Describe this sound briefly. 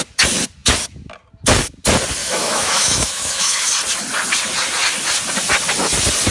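A jet of water from a garden-hose cleaning wand sprays under a lawn mower deck.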